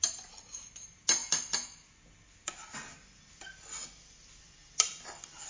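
Metal spoon clinking against a metal cooking pot and the rim of a glass while scooping and dropping topping into the glass: about ten sharp, irregular clinks, some ringing briefly.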